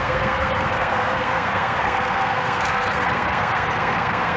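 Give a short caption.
Minelab Go-Find 60 metal detector giving a faint steady tone as its coil is swept over a bottle cap.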